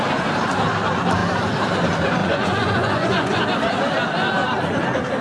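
Studio audience laughing: a dense, sustained wave of crowd laughter that dies down near the end.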